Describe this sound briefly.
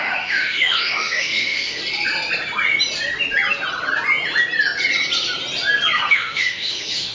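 Many caged songbirds singing at once: a dense, unbroken chorus of fast chirps, trills and squawks.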